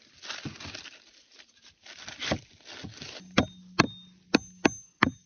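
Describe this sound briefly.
Irregular knocks and thuds of hand work on wooden logs.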